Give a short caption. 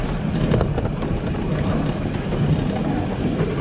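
The 15-inch gauge steam locomotive River Irt running along the line.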